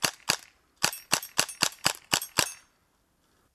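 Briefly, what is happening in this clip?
Umarex Steel Force CO2 BB gun firing: sharp pops, some single and many in quick bursts of several shots, with quiet gaps between strings.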